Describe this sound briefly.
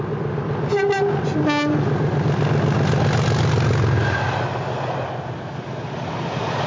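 Class 37 diesel locomotives' English Electric V12 engines working hard as they approach, thrashing under power.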